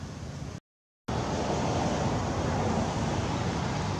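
Steady rushing outdoor background noise. It drops out to silence for about half a second about a second in, then comes back louder.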